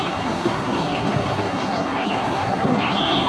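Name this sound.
bird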